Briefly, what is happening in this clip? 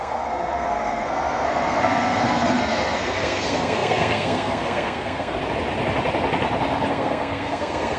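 WAP7 electric locomotive and its express train of passenger coaches passing at speed.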